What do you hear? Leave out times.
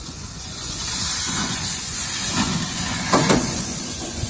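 Steady hiss and sizzle of a thick tomahawk steak searing over a propane grill's open flames.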